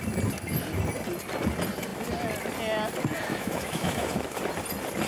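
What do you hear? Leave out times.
Hoofbeats of a team of draft horses pulling a sleigh along a snowy trail, over the low running rumble of the moving sleigh.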